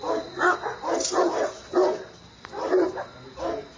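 Five-month-old Cane Corso puppy barking again and again, about two barks a second: an alert bark at a person standing still, as in protection training.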